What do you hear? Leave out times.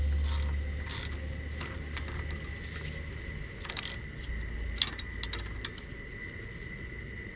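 Trailer jack being cranked by its side handle.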